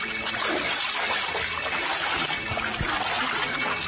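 Pool water splashing and trickling: an even wash of water sound with many small, irregular splashes.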